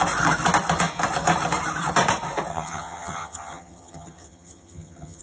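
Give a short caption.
Two sharp metal clinks of a utensil.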